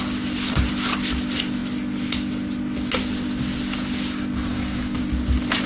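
A sheet of paper being folded and creased by hand: soft rustling, with a few sharp ticks as the fold is pressed flat.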